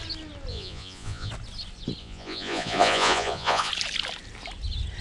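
Splashing at the water's edge as a red-tailed catfish is released into the lake and hands swish in the water, a cluster of splashes lasting about two seconds in the middle.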